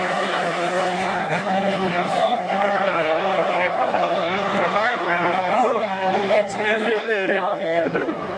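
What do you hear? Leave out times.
Several 125cc crosskart engines racing together in a pack, their pitches overlapping and rising and falling as the drivers rev through the bends.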